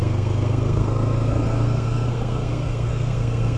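Kawasaki Ninja 250's parallel-twin engine running at a steady speed while the bike cruises, its note holding an even pitch throughout.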